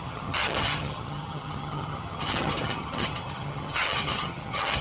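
A person jumping on a trampoline: five thumps of feet landing on the mat, each a second or more apart.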